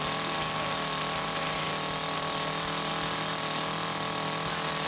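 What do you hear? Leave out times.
Moki 2.10 two-stroke glow model-aircraft engine running on a test bench during its break-in, a steady high buzz.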